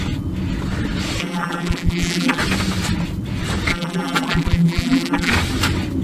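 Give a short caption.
A homemade hand roller sheet-metal bender rolling along the edge of a long steel sheet as it forms a bend. It makes a continuous rolling, scraping noise with irregular clicks over a low wavering hum.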